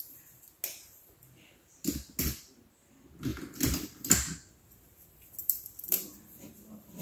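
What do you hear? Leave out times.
Irregular clicks and knocks of coloring markers and their caps being handled at a table.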